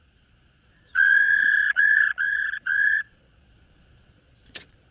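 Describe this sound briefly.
Black-throated laughingthrush calling.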